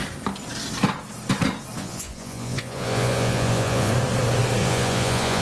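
A few sharp clicks and knocks of parts being handled as the float-switch setup is put back together. From about two and a half seconds in, a steady hum and rush of air from the HVAC air handler running.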